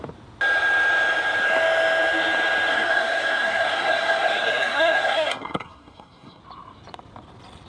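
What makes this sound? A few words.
heat gun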